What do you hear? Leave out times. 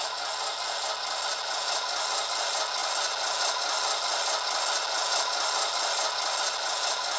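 HO-scale X 5800 railcar model running slowly along the track, its LokSound sound decoder playing a steady diesel railcar engine sound through the model's small speaker over the rattle of its wheels and motor.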